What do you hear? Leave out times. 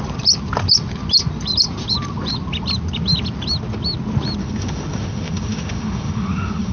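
Ducklings peeping.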